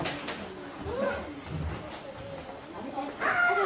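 Bare feet of a karateka stepping and stamping on a dojo floor during the kata Kushanku, with sharp snaps of the gi sleeves early on. Near the end a drawn-out pitched vocal cry comes in and carries on past the end.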